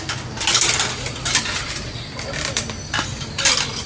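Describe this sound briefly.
Irregular light clicks and knocks, as of small hand work.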